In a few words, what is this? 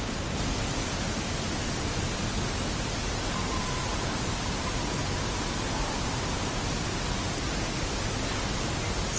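recording hiss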